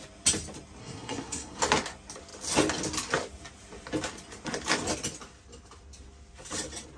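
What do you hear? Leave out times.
Plastic sink waste trap and pipe fittings being handled and worked with hand tools.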